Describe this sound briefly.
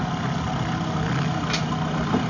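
Off-road 4x4's engine running steadily while stuck in swamp mud, with a few sharp clicks.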